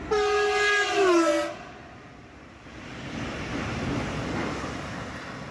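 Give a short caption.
Horn of a Stadler FLIRT electric multiple unit sounding a loud chord of several tones.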